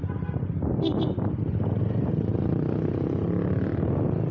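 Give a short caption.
Honda CBR150R's single-cylinder engine running while riding through traffic, its pitch rising and falling as the bike speeds up and slows.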